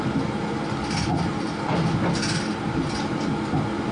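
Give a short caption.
Seoul Subway Line 5 train heard from the driver's cab while running on depot track.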